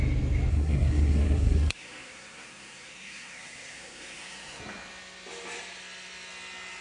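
A loud low rumble cuts off abruptly about two seconds in. It leaves a faint, steady electrical hum with a couple of soft, brief noises.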